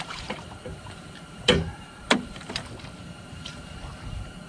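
Two sharp knocks about half a second apart, with lighter taps and rustles around them, as a freshly caught small catfish is handled.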